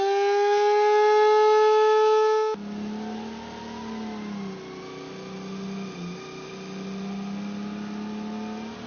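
A wind-up siren spins up, its pitch rising and levelling into a loud steady wail, then cuts off abruptly about two and a half seconds in. A lower held tone follows, wavering with a couple of brief dips and falling away near the end.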